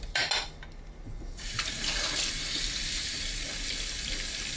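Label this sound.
water tap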